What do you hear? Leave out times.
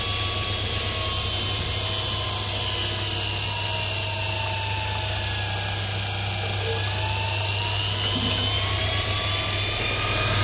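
Electric motor on a dynamo test bench spinning a Jawa/ČZ motorcycle dynamo, running with a whine over a steady low hum. The whine slides down in pitch.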